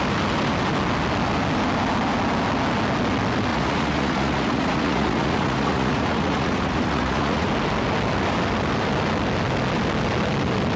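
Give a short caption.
Space Shuttle Main Engine (RS-25) hydrogen-oxygen rocket engine firing on a test stand: a steady, unbroken rushing noise at an even level.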